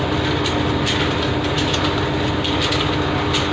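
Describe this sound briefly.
Scattered light clicks and rattles from a small hand-held garlic chopper being worked to crush garlic cloves, over a steady low hum and noise in the background.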